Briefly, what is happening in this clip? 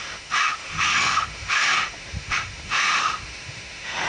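Crows caw about a dozen times in quick succession.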